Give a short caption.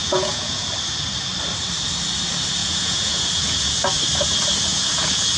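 A steady, high insect drone in the background, with scattered light knocks and rustles as a baby monkey handles an empty aluminium soda can among dry leaves.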